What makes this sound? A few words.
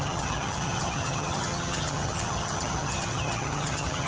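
bird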